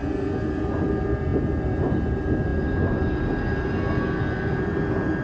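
A dark, steady low drone from a thriller trailer's soundtrack, with a faint high tone held above it.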